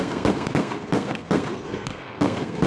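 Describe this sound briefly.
Dun Pai 'Staying Power' 200-shot compound cake firing continuously.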